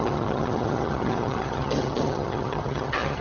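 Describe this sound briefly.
Chopsticks lifting cooked noodles out of a pot of hot water into a stainless steel colander.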